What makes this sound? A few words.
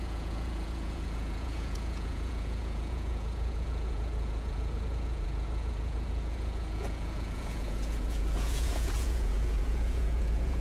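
car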